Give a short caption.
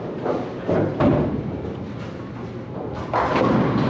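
Bowling-centre noise.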